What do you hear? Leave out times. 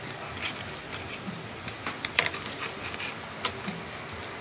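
Graham crackers and broken cracker pieces being laid and pressed into a plastic container, giving scattered light clicks and taps.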